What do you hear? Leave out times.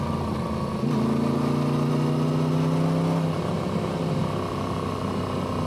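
Yamaha MT-10's crossplane inline-four running through an Akrapovic exhaust. The engine note climbs several times as the throttle opens and sinks slowly in between as it eases off.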